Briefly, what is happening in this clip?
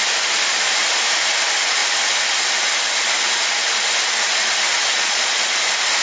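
Electric drill running steadily with an abrasive stone drum mounted in its chuck: an even motor-and-fan whir with a hiss that holds unchanged throughout.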